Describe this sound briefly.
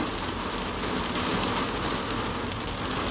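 Steady rain falling on a vehicle's windshield and roof, heard from inside the cab, over a low steady rumble.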